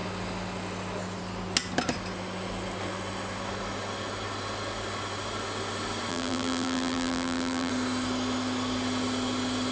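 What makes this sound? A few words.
hot air gun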